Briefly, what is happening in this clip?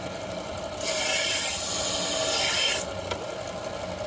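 Belt grinder's electric motor running steadily, with four passes of a serrated knife blade against the moving abrasive belt.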